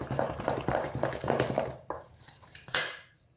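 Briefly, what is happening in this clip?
Wooden spoon stirring a wet, sticky bread dough in a stainless steel bowl: a quick run of scraping and knocking against the metal.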